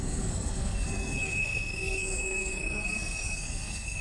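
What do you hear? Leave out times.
CSX freight train of tank cars and covered hoppers rolling through a sharp curve, its wheels squealing against the rail over a steady low rumble. Several high squeal tones come and go and overlap, the flange squeal of steel wheels forced round a tight curve.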